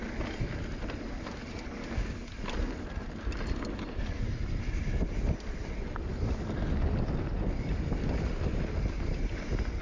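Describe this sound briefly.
Wind rushing over the microphone and mountain bike tyres rolling fast over dirt singletrack, a steady low rumble with a few sharp knocks from the bike over bumps.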